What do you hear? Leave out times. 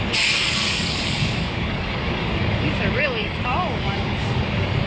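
Steady low rumble of vehicles at a highway rest area.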